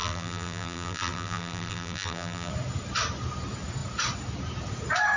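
A clock ticking faintly about once a second. Near the end, a rooster starts crowing loudly.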